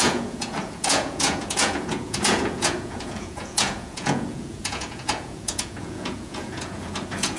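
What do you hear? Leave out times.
Quick, irregular metal clicks and taps as a fan kit's thermal switch and its mounting hardware are handled and fitted under a gas fireplace's firebox.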